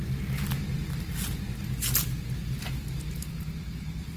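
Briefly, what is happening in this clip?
Steady low mechanical rumble of running machinery, with a few irregular sharp clicks over it.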